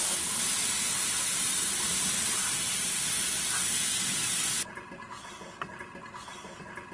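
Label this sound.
faucet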